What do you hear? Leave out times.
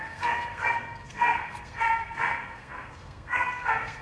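Baby macaque crying.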